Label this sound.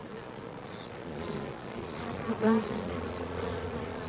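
bees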